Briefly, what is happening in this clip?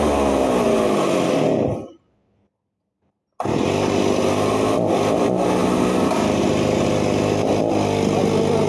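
Older STIHL chainsaw being pull-started.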